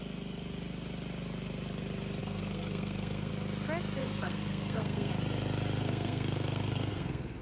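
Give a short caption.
Loncin 224cc single-cylinder four-stroke gasoline engine pull-started with its recoil starter.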